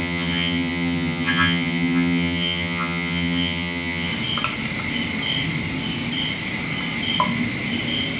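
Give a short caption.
Coffee draining through a V60 paper filter into a glass server, heard as faint scattered drips. Behind it runs a steady high insect chirring.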